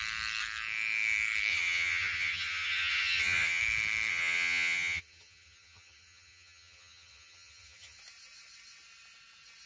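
Cicada held between fingers, buzzing loudly: a harsh, high, wavering buzz that cuts off suddenly about halfway through. A much quieter steady hiss with a few faint clicks follows.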